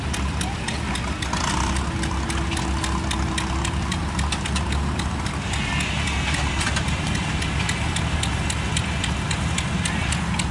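A Keystone Driller Co. well-drilling rig running: a steady low engine drone with rapid, evenly spaced clicking from the machinery.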